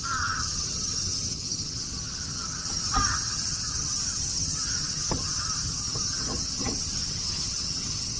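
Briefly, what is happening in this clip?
Crows cawing now and then over a steady high insect drone.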